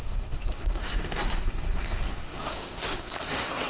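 Handling noise from a handheld camera being moved in close: a low rumble with a couple of soft knocks, fading toward the end.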